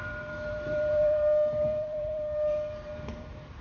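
A single steady high tone held through the sound system for about three seconds, then fading, over the low hum of a live venue.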